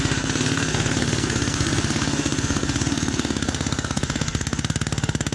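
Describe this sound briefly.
2020 Yamaha YFZ450R's single-cylinder four-stroke engine running through a Yoshimura full aftermarket exhaust, holding a steady speed without revving, with a rapid, even exhaust pulse. The engine has no programmer yet, which the owner says it needs to run right with this exhaust.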